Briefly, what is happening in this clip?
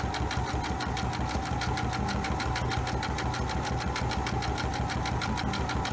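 Electric sewing machine stitching steadily, its motor humming under a rapid, even clatter of needle strokes.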